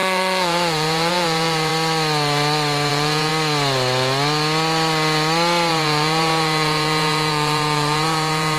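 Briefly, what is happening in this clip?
Stihl 038 Magnum chainsaw, with a freshly fitted Chinese 66.8 cc 038 Super-type engine still being run in and a stock muffler, revving up and cutting through a thick hardwood log at full throttle.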